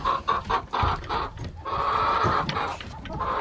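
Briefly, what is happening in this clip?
Hens clucking in a chicken coop, with a few low thuds of movement.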